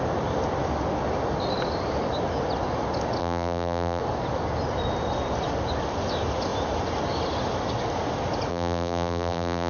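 Steady outdoor background noise, with a few faint, short high-pitched chirps now and then.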